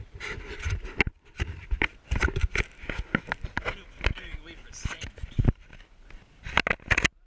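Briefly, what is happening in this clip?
Handling noise on an action camera: a sailing glove rubs, scrapes and knocks against the housing, giving a dense run of thumps and scrapes.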